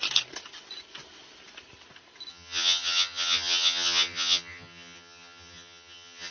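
A camera shutter firing in rapid bursts: a short run of clicks at the start, then a longer run of nearly two seconds about two and a half seconds in.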